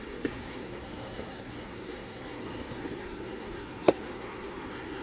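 Insects chirring steadily and high-pitched over a constant background hiss. A sharp click comes about four seconds in, and a fainter one about half a second in.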